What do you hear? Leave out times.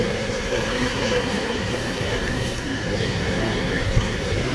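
Container flat wagons of a long intermodal freight train rolling past at speed, with a steady rumble and clatter of wheels on rail.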